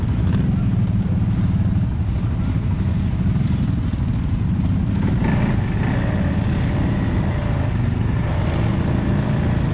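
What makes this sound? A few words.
ATV engine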